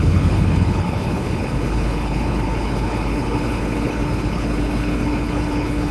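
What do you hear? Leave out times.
Steady low engine and machinery drone on a ferry's enclosed car deck.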